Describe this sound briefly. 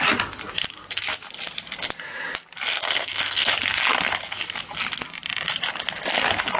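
Foil Match Attax card packet crinkling in the hands and being torn open.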